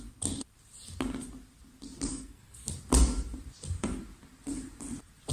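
Bare heels and hands repeatedly striking a small ball: irregular sharp taps with soft thuds, about one or two a second.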